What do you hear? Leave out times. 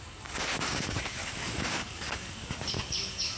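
A metal spoon scraping and knocking against an aluminium karahi while frying onion and spices are stirred.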